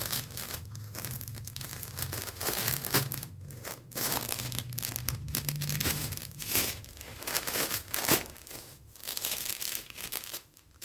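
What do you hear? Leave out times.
Clear plastic packaging of baby clothes crinkling as it is handled, in irregular bursts with short pauses between.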